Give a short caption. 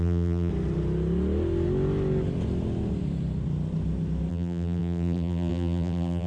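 Polaris RZR side-by-side's engine working under load as it crawls up a rocky trail towing a disabled machine, revving up and falling back again and again.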